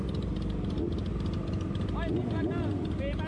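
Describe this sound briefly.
Motorcycle engines running at low road speed: the Honda CBR650R's inline-four under the rider, with a Harley-Davidson 883's V-twin riding alongside.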